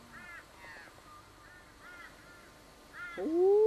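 Crows cawing faintly in short repeated calls. Near the end a rising wail starts up and settles into a loud, steady held tone: a hand-held howling call used to imitate a wild dog's howl and draw dogs in.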